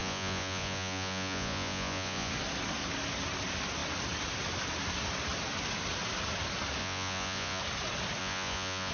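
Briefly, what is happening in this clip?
Water of the Trevi Fountain pouring over its rock cascades into the basin pool: a steady, even rush of falling water.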